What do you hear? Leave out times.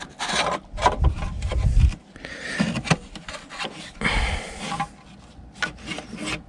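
Gloved hands working at plastic fuel-line quick-connect clips on a truck engine: scattered clicks, scrapes and rubbing against plastic, with a few dull bumps.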